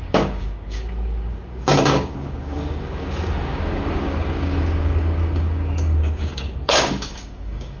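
Metal hand tools knocking against a car's tailgate as they are picked up and put down: three sharp knocks, the loudest about one and a half seconds in, over a steady low hum.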